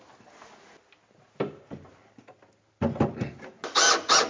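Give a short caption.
Wooden base cabinets being set in place and worked on: scattered light knocks and a thump against the cabinet.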